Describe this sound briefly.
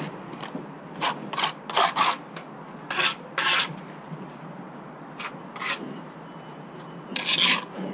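Steel brick trowel scraping wet mortar as facing bricks are bedded and the squeezed-out mortar is cut off the joints.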